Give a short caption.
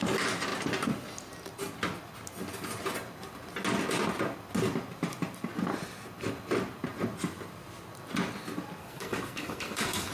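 Irregular clicks, taps and light scrapes of hands handling the sheet-metal motherboard plate and steel frame of an old AT computer case, in small clusters with short quiet gaps between.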